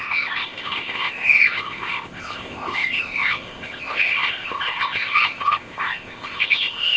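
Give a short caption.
A large flock of birds calling, with many short chirps and cries overlapping in a steady chatter.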